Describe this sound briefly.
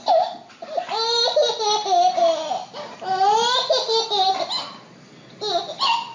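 Babies laughing in repeated fits, with short pauses between.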